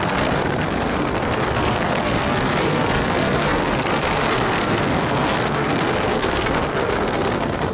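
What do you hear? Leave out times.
Steady, loud rushing noise of a dryland dog rig moving along a tarmac road: wind buffeting the microphone mixed with the rig's wheels rolling, with a thin steady high tone beneath.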